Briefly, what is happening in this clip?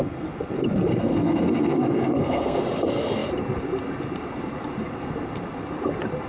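Scuba diver's regulator breathing underwater.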